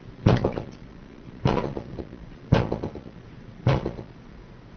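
Four knocks about a second apart on the hard plastic case of a car battery, each with a short rattle after it: the battery top being tapped beside its built-in hydrometer indicator eye to shake the indicator so its colour shows.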